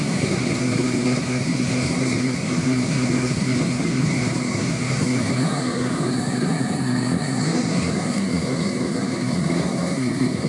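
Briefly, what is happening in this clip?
1958 Cessna 172's Continental O-300 six-cylinder engine and propeller droning steadily in flight, heard from inside the cabin.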